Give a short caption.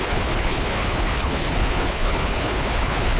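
Steady rushing of a large waterfall in full spring flood, heavy water pouring over the falls.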